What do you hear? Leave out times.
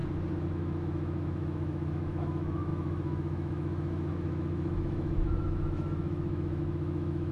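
Steady low engine drone running at a constant speed, its pitch unchanging throughout, with faint short high chirps now and then above it.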